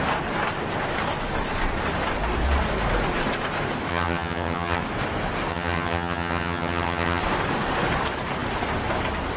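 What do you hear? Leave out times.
Heavy rain falling steadily on a wet road and puddles, an even, unbroken hiss.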